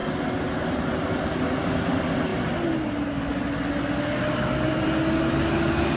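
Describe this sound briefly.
Road train prime mover's diesel engine pulling hard under load.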